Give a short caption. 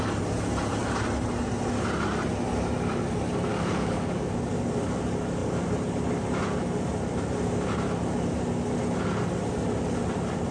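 Plastic film grinder running while cutting film, its rotary blades chopping against the stationary blades: a steady motor and rotor hum with irregular crackling and clatter as pieces of film are cut.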